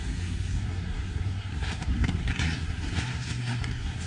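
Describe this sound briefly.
Steady low rumble and hiss of wind buffeting the microphone.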